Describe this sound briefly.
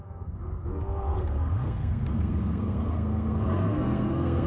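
Dragster engine at full throttle, heard from an onboard camera on the car.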